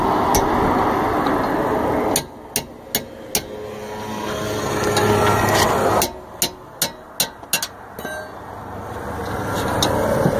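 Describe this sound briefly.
Wrench work on a Toyota Corolla's rear brake caliper bolts: three short runs of sharp metallic clicks, about five in each, over passing vehicle noise that rises and falls.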